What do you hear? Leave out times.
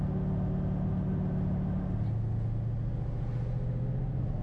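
MAN Kat 4x4 truck's engine running steadily under way, heard from inside the cab as a low drone whose pitch shifts in steps a few times.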